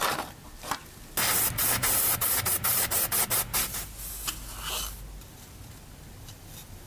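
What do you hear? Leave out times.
Small parts of a diecast scale model car handled with gloved hands.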